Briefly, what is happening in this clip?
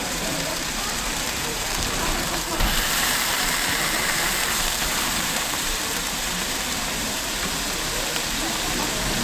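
Beef skirt steak sizzling as it cooks, a steady frying hiss.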